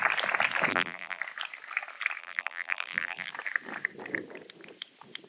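Audience applauding, the clapping dense at first and thinning out to a few scattered claps near the end.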